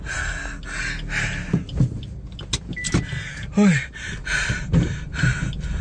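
Car engine running as the car drives slowly over a rough, rutted dirt track, heard from inside the cabin, with repeated knocks and rattles throughout.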